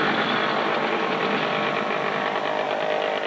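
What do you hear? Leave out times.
Antique motorcycle engines running, with crowd voices mixed in.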